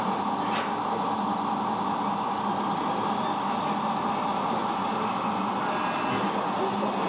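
Steady whirring of a radio-controlled hydraulic wheeled excavator's pump running as its pipe grab lifts and swings a concrete pipe, with a single sharp click about half a second in.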